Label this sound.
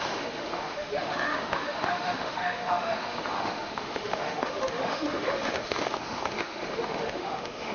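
voices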